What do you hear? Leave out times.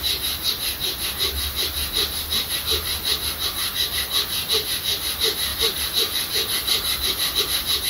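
Breath of fire.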